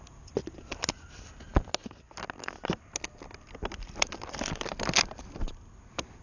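Irregular crackling and clicking from fingers handling a small plastic object right against the microphone, starting about half a second in and dying away near the end.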